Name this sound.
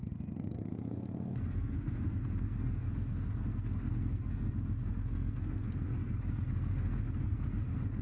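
motorcycle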